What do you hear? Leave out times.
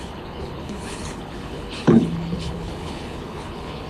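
Handling noises from unpacking a model engine kit: scattered clicks and taps of parts and packaging.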